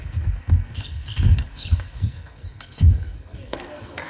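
Table tennis play: an irregular string of sharp knocks and low thumps from the ball, bats and players' shoes on the court floor, loudest at the start and about three seconds in.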